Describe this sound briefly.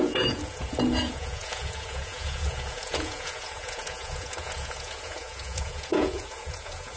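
Chopped onions sizzling in oil in a kadai, a faint steady hiss broken by a few sharp knocks.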